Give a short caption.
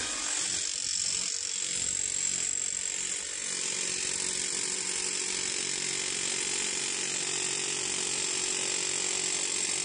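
Hilti TE 706 electric demolition hammer hammering a copper earthing rod into the ground through a driving adapter.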